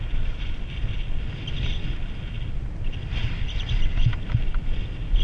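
Hiss of sliding downhill over snow, with wind rumbling on the microphone and a couple of short knocks about four seconds in.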